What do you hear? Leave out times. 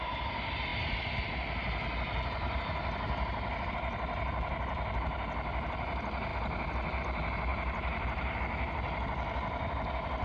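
HO-scale model train rolling along the track, heard up close from a camera riding on the pushed flatcar: a loud, steady rattle of small wheels on the rails.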